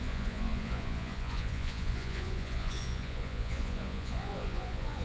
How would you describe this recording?
In front of the restaurant, Traffic Sound, Binaural recordings, Zoom H6+ Soundman OKM II